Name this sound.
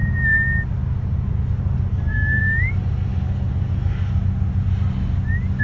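whistling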